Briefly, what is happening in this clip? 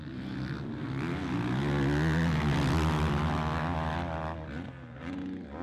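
Motocross bikes on the track, their engines revving up and down through gear changes and jumps.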